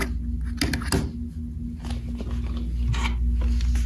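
A clear acrylic quilting ruler and fabric being handled on a cutting mat: two light taps about a second in, then soft rustling, over a steady low hum.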